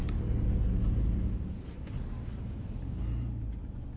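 Car engine and road noise heard from inside the cabin: a steady low rumble that grows quieter about two seconds in.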